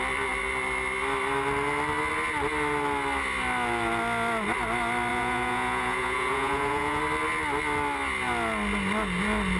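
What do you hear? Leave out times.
Open-wheel single-seat race car's engine heard on board while lapping.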